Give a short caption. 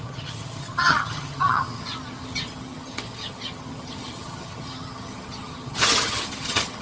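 Crows cawing in short arched calls, singly and in pairs, over a steady low hum.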